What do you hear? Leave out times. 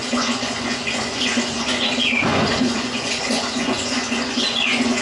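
Aquarium water running and bubbling from the tank's filter or air line, over a steady low pump hum.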